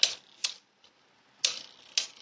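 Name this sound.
spinning top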